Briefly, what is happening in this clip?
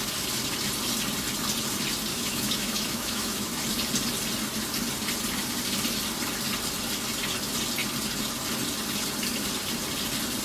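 Water pouring from the inlet into the stainless drum of an LG WT7300CW top-load washer, a steady splashing fill; this is the test cycle's fill stage, checking the hot and cold water inlet valves.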